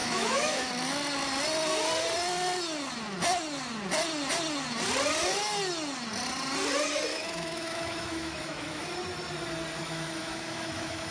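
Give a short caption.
Nitro RC buggy engines revving, the pitch sweeping rapidly up and down over and over.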